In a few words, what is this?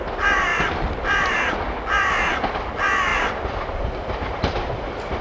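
crow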